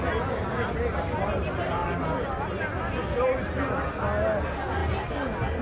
Poštna ulica, Maribor - night street
Maribor, Slovenia, 27 June